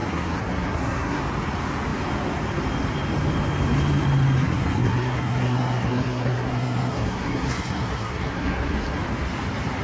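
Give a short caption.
Steady rush of road traffic mixed with the low hum of a Kinki Sharyo P3010 light-rail train standing at the platform.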